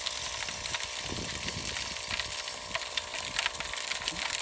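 Vibratory ore feed hopper running: a steady vibrator hum, with crushed ore rattling and trickling down its chute into a bucket. There is a brief low rumble about one and a half seconds in.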